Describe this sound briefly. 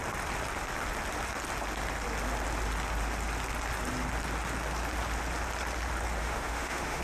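Steady, dense pattering hiss, like rain or crackle, with a low rumble that comes and goes.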